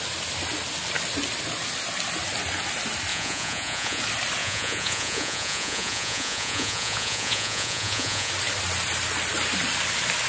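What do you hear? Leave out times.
Steady, unbroken hiss of falling water.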